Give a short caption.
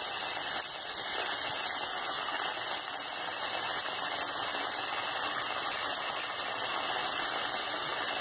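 Breaded bread-chicken pieces deep-frying in hot oil in an aluminium pan: a steady sizzle of bubbling oil with small pops.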